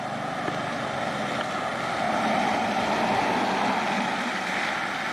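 An SUV driving past on wet asphalt, tyres hissing on the water with the engine running. It grows to its loudest a few seconds in, then eases a little.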